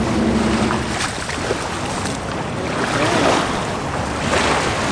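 Wind on the microphone over small waves lapping at the shoreline, with a low steady hum that stops about a second in and faint voices in the background.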